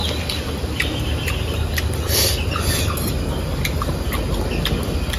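A person chewing a mouthful of food, with scattered small clicks over a steady low hum.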